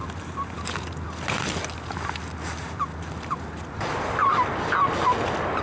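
Male common toads calling: short, squeaky chirps, a few scattered ones at first and then coming more often in the second half. A single sharp knock about a second in.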